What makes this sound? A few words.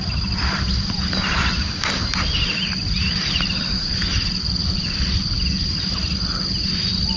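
insects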